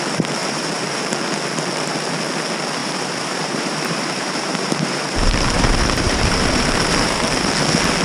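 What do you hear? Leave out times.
Steady hiss of rain and hail falling, with occasional sharp ticks of single hailstones striking.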